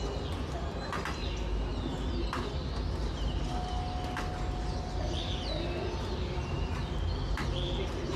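Starlings chattering and whistling as they gather to roost, many short chirps overlapping, over a steady low hum of city traffic. A few sharp clicks stand out.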